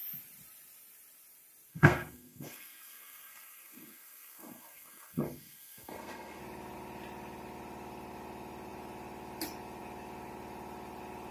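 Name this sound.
tyre changer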